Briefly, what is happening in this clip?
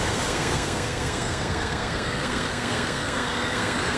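Radio-controlled model aircraft's motor and propeller heard from a camera on board, under heavy wind rush over the microphone. A high thin whine slowly rises and falls in pitch several times as the plane flies.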